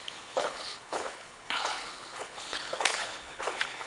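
Footsteps on a hard floor, roughly two uneven steps a second, as someone walks around a parked motorcycle.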